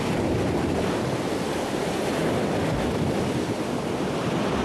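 Ocean surf washing in a steady rush, with wind buffeting the microphone.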